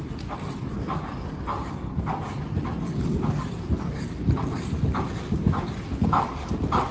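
Hoofbeats of a grey horse moving over the sand footing of an indoor arena, a steady rhythm of soft beats that grows louder as the horse comes closer.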